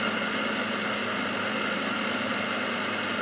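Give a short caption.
Polaris Sportsman 570 ATV's single-cylinder engine running steadily at cruising speed, under a steady rush of wind and tyre noise on pavement.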